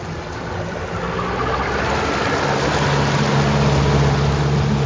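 Small motorboat's engine running steadily and growing louder, a low hum over a rushing noise of water and wind.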